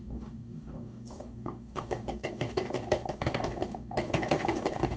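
Grated Parmesan cheese being poured and shaken from a glass jar into a plastic measuring cup: a rapid patter of small ticks that starts about two seconds in, pauses briefly near four seconds, then picks up again.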